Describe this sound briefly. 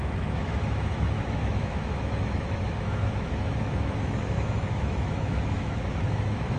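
Heavy engine running steadily under a broad noisy wash.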